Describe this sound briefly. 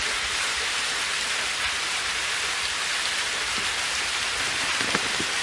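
Thin desert waterfall falling down a rock face and splashing into a shallow pool: a steady, even hiss of falling water.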